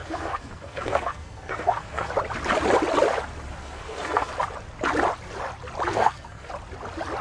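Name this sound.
water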